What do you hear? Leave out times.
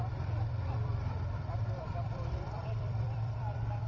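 Several combine harvester engines running loud and steady as the machines ram and shove each other in a demolition derby.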